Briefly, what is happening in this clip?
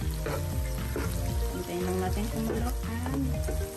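Sliced hot dogs and ground pork sizzling in oil in a nonstick frying pan, stirred with a wooden spatula that scrapes and taps against the pan.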